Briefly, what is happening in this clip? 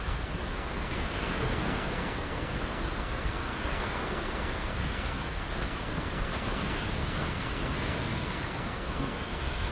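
Turbulent whitewater rushing and churning over and against rocks: a steady, loud roar of water.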